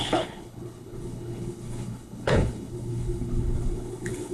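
A kitchen cabinet door knocks shut once, sharply, about halfway through. There are a few lighter clicks near the start and end, over a faint steady hum.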